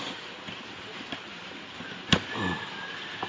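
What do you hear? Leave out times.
Plastic bottle being handled while a soldering iron melts holes in it: a handful of sharp plastic clicks and knocks, three of them loud and spread well apart, over a low steady background.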